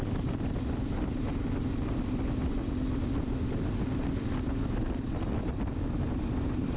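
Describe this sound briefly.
Enduro motorcycle engine running steadily while riding off-road.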